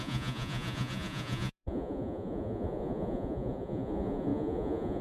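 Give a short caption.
1991 Yamaha FZR1000's inline-four engine idling steadily, heard close to the bike.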